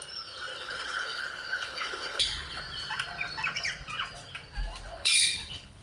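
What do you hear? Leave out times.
Rose-ringed parakeet calling in short chirps and squeaks with a longer held note.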